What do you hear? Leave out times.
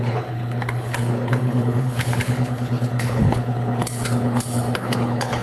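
Industrial sewing machine stitching along the edge of a foam-backed upholstery panel: a steady motor hum with the clatter of the needle mechanism.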